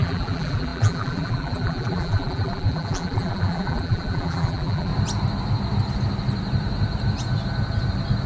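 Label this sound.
insects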